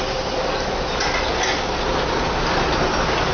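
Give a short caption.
Steady, loud mechanical roar with a low hum, typical of a hawker-stall kitchen's burners and machinery, with a few sharp clinks of metal plates and utensils being handled.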